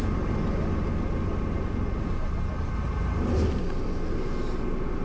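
Steady low rumble of a fishing boat's engine running.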